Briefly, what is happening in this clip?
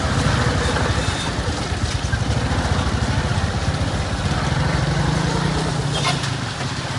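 Small motorcycle engine running at low speed close by, with other traffic around.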